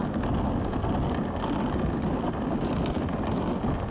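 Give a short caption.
Street ambience heard on foot: steady traffic passing on the road, with wind buffeting the microphone.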